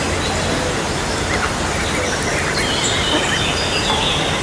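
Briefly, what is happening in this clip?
Outdoor river ambience: scattered short bird calls and chirps over a steady low background hum.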